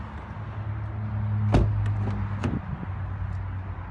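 Car door of a 2014 Toyota Corolla LE shut with a thump about halfway through, followed a second later by a lighter click of a door latch, over a low steady hum.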